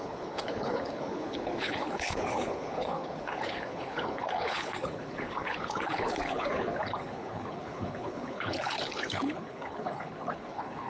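River water sloshing and splashing in irregular bursts, several times, over the steady rush of the stream.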